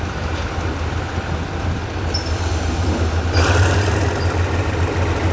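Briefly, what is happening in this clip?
General Electric UM12C diesel-electric locomotive, with twin diesel engines, running under load as it hauls passenger coaches past, a deep steady drone.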